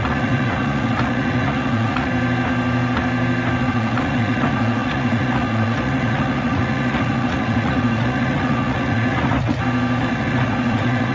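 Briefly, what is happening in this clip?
MendelMax RepRap 3D printer running a print, its stepper motors whining in several steady tones over a low hum as the extruder lays down ABS.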